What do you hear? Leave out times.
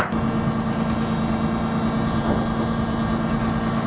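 Vehicle-mounted heavy machine gun firing short bursts.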